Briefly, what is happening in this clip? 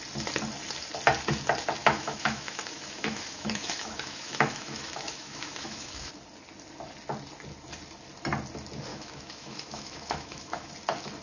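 Onion, tuna and soft cheese sizzling in a nonstick frying pan while a spatula stirs and mashes them, with frequent short scrapes and taps against the pan.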